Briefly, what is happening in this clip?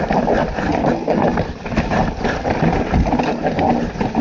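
2018 Canyon Torque CF9 Pro mountain bike riding hard down a rough trail: tyres rolling over dirt and rocks, with constant uneven rattling and knocking from the frame, chain and suspension.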